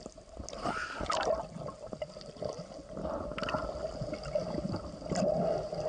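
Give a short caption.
Underwater sound picked up by a camera held just below the sea surface.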